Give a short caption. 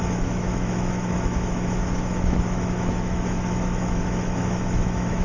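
Motorboat engine running steadily at speed while towing an inflatable tube, under a rush of wind and water noise.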